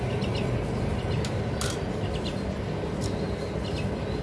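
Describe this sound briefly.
Young mynas chirping: scattered faint short chirps.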